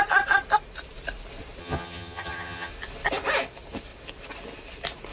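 Two women laughing together in short, pulsing bursts for about the first second. Then soft rustling and small clicks, with a short louder rustle about three and a half seconds in.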